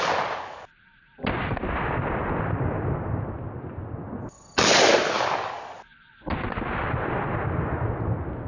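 500 S&W Magnum revolver firing a 700 grain hard cast bullet: a sharp, loud report at the start and again about five seconds in. After each report comes a deep, drawn-out, slowed-down version of the shot from a slow-motion replay.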